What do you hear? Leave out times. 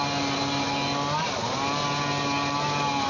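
Homemade engine-driven circular sawmill ripping a mahogany log.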